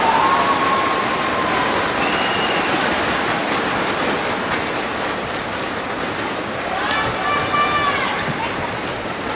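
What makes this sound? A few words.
badminton game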